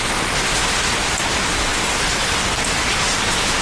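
A steady, even background hiss with no voice, broken by a couple of faint brief ticks.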